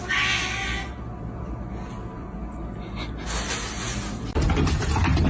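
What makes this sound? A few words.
cat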